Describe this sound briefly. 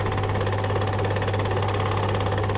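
Steady mechanical whirr and hum of a running film projector, with an even, slowly pulsing clatter and one brief knock late on.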